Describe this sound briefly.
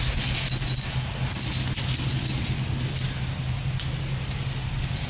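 Small metal carabiners clinking and jangling lightly as they are handled and clipped.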